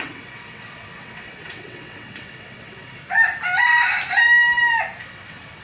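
Rooster crowing once, about three seconds in: a loud crow of about two seconds in stepped notes, ending on a long held note.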